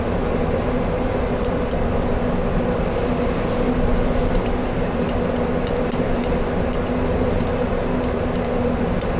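Lock pick working the pins inside a pin-tumbler lock cylinder: scattered light metallic ticks and a few short scratching strokes, over a steady low hum.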